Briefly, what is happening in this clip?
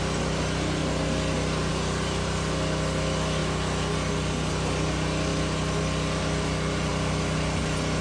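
Steady, unchanging machine hum of a motor or engine running, with no change in pitch.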